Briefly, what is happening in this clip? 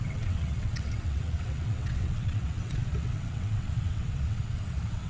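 Steady low rumble throughout.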